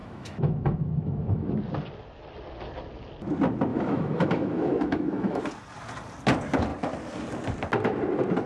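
Skateboard rolling on a wooden halfpipe ramp: a loud hollow rumble of the wheels on the wood in two long passes, with sharp clacks and knocks of the board on the ramp, the loudest about six and a half seconds in.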